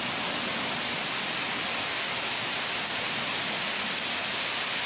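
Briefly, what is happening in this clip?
Heavy rain falling steadily in a downpour, a continuous hiss.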